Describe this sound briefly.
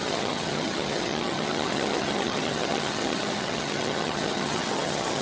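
Wind rushing over the microphone of a camera on a motorcycle at highway speed, with a faint steady engine tone underneath.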